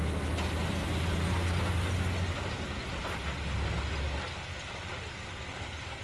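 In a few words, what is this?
bulldozer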